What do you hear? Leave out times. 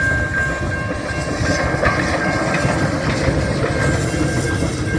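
Steam locomotive (Steamrail's R-class R761) passing a level crossing, its wheels clattering over the rails under a steady rumble, while the crossing's warning bells ring continuously.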